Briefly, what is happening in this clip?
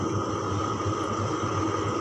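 Steady background hum and hiss of a kitchen, with a few faint light clicks of wooden chopsticks against a stainless steel saucepan as milk, water and butter are stirred over the heat.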